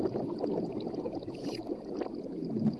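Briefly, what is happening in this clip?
Reversed, remixed speech fragments from an ITC 'necrophonic' sound bank.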